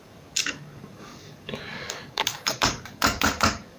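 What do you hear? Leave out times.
Tweezers working loose pins and springs out of a brass pin-tumbler lock plug during disassembly. It gives light, sharp metal clicks in a few quick runs separated by short pauses.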